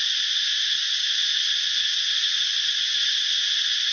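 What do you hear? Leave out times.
Cicadas singing.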